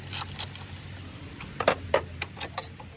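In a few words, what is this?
wrench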